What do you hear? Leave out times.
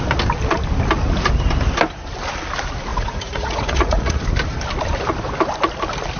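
Sailboat moving under sail: water rushing past the stern and wind rumbling on the microphone, with scattered small clicks and knocks from handling a fishing hand line.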